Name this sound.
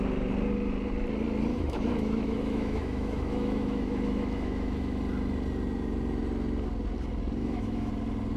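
motorcycle engine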